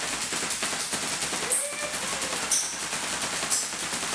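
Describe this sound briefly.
Handheld Tesla coil guns firing, their spark discharges making a loud, continuous rapid crackling buzz like machine-gun fire.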